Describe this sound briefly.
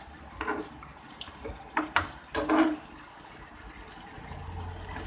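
Metal tongs stirring sliced beef and vegetables through a watery sauce in a frying pan: wet sloshing and scraping, with several clacks of the tongs against the pan over a steady faint hiss.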